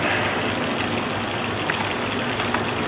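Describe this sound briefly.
Cornstarch-battered squirrel pieces flash frying in oil in a cast iron skillet: a steady sizzle with scattered faint pops and crackles.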